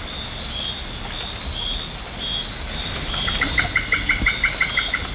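Night-time tropical forest animal chorus: a steady high-pitched insect chirring runs throughout. Near the start, and again about three seconds in, a quick run of about ten evenly spaced chirps comes from another calling animal.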